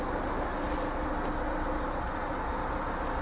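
Steady low hum inside the cabin of a 2016 Ford Escape, its 1.6-litre four-cylinder EcoBoost engine idling, with faint steady tones under an even noise.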